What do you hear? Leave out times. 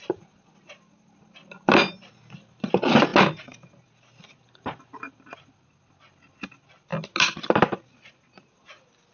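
Scattered knocks and clatter from handling the steel spear, its thread-wrapped handle and scissors on a tabletop.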